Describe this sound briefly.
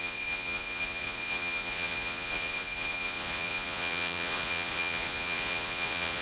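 FM radio receiver static.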